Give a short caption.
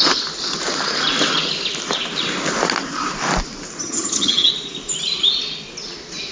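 Wild songbirds singing, with many short high chirps and warbled phrases throughout.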